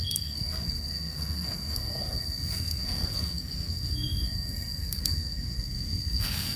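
Insects giving one steady high-pitched whine over a low rumble, with faint clicks of things being handled. About six and a half seconds in comes a short rustle of a plastic food wrapper being opened.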